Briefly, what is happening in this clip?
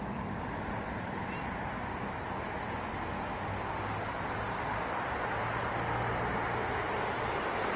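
Distant jet airliner engines at an airfield: a steady rushing hum that grows slowly louder.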